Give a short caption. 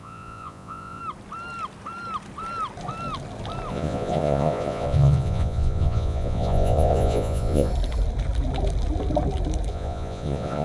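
Scuba regulator breathing heard underwater.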